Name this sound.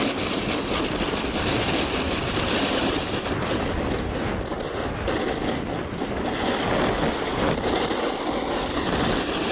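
wind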